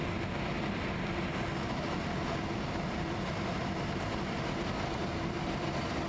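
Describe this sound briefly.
Steady cabin noise inside a Boeing 767-200 airliner on approach to landing: the drone of its twin jet engines and the rush of airflow, with a steady low hum.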